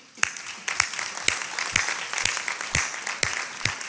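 Audience applause, with one person's hands clapping close to the microphone: sharp, loud claps at an even pace of about two per second, standing out over the softer clapping of the room.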